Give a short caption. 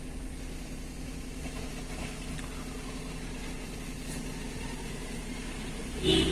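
Car engine idling, heard inside the cabin as a steady low hum.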